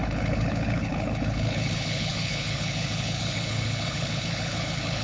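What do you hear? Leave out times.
Pickup truck cold start through an aftermarket exhaust: the engine cranks briefly, catches and runs at a loud, steady idle with a faint high whine rising in pitch.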